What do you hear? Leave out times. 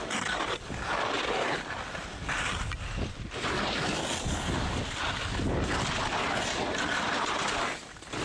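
Wind buffeting a GoPro's microphone during a fast descent of a steep mogul run.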